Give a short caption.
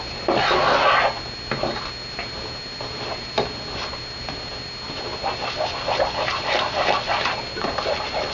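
A spoon stirring thick barbecue sauce in a pot, scraping and clicking against the pan in irregular bouts.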